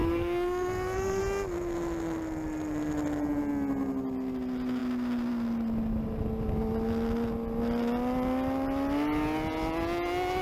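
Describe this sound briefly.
Racing superbike engine at high revs, heard from a camera mounted on the bike.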